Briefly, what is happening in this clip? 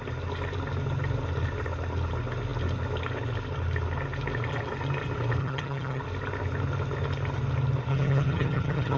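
A pot of potato-and-egg curry simmering on the stove: a steady low rumble with faint bubbling ticks over it.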